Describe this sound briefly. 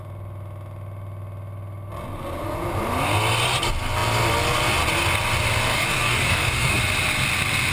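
Turbocharged 5.0 Coyote V8 of a 2011 Mustang GT idling at the starting line.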